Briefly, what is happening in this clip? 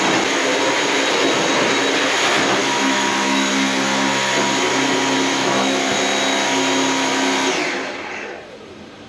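Dyson cordless stick vacuum cleaner running, a steady motor whine with suction noise.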